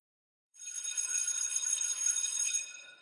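Electric school bell ringing loudly for about two seconds, starting about half a second in, then stopping and dying away.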